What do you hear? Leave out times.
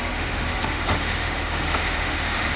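Side-loading garbage truck.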